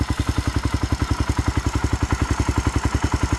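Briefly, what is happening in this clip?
Suzuki DR250SE's single-cylinder four-stroke engine with an FMF aftermarket exhaust, idling.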